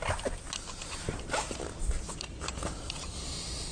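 Scattered clicks, knocks and rustling of a person climbing out of a car's driver's seat while holding the camera, with a short hiss near the end.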